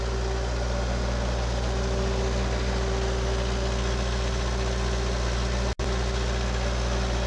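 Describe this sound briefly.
New Holland LS160 skid steer's diesel engine idling steadily.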